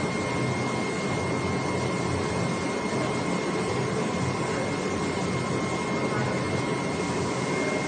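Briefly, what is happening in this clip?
AOKE DCH30 flatbed CNC cutting machine running while it cuts a gasket sheet: a steady, even whir with two faint high steady whines over it.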